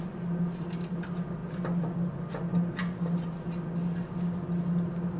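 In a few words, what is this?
hand tool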